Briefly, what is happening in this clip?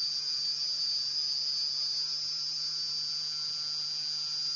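Spindle of a GLASSMAN vertical CNC glass drilling and grinding machine running at high speed.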